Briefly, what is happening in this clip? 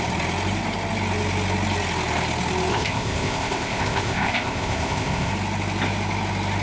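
Kobelco Yutani SK045 excavator's diesel engine running steadily, its pitch shifting as the hydraulics take load. Several sharp snaps and knocks, two of them close together, come as the bucket works through brush and small trees.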